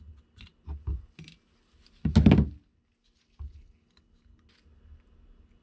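Small clicks and light metal taps as needle-nose pliers work the float and its pin out of a small carburettor, with one louder knock about two seconds in.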